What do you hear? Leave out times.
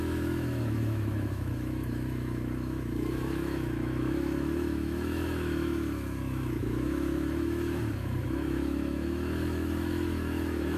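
Dirt bike engine running as it is ridden along a rough trail, its pitch rising and falling with the throttle.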